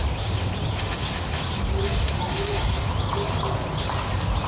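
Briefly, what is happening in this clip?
Insects droning steadily at one high, even pitch, with a low even rumble underneath.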